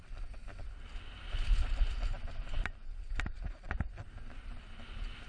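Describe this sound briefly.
Downhill mountain bike run heard from a helmet camera.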